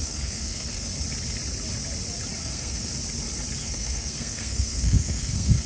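Outdoor ambience: a steady high-pitched hiss over a low wind rumble on the microphone, with two dull bumps about five and five and a half seconds in.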